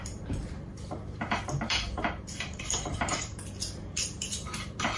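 Cutlery scraping and clicking against a plate as cooked chicken is shredded: irregular light clinks and scrapes throughout, over a steady low hum.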